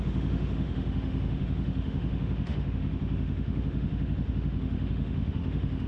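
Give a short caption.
Kawasaki Ninja 400's parallel-twin engine idling steadily at a constant pitch while the bike is stopped in traffic.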